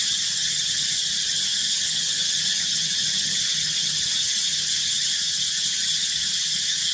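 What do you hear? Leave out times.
Steady high-pitched insect drone that holds at an even level without a break.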